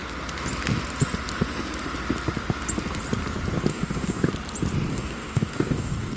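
Footsteps trudging through deep fresh snow: a run of soft, irregular crunching thuds over a faint steady hiss.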